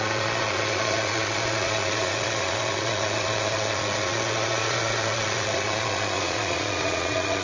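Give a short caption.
The two-stroke engine of a backpack mist blower runs steadily at high speed, blasting fish-feed pellets out over a pond through its nozzle.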